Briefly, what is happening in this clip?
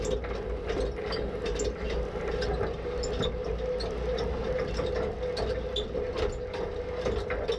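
Rock picker at work: its rotating tined reel sweeps rocks and dirt into the steel basket, giving a dense, irregular clatter and knocking of stones and soil against metal over a steady machine hum.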